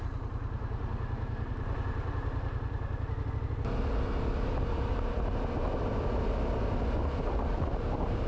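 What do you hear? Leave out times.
2015 Yamaha MT-07's parallel-twin engine running steadily under way.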